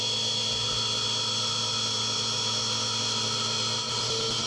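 CNC mini mill spindle running steadily at about 7000 rpm while a 6 mm 90° chamfer tool cuts aluminium under flood coolant: a steady high machine whine over a low hum, which shifts slightly about four seconds in.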